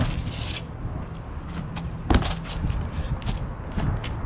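Knocks and scuffs of a freerunner's shoes and hands on a garage roof and its brick wall as he climbs up and runs. One loud thud comes about two and a half seconds in, over a steady low rumble.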